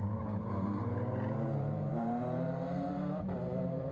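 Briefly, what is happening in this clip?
Racing cars' engines lapping a circuit, the note repeatedly falling and rising as the cars brake, shift and accelerate through corners.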